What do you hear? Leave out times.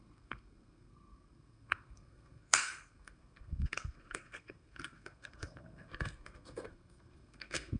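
Hands handling slime and plastic containers: irregular clicks, crackles and squishing.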